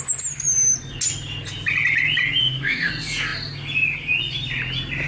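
Chestnut-capped thrush (anis kembang) singing: a high whistle falling in pitch, then a run of varied, quick warbled notes. A steady low hum runs underneath.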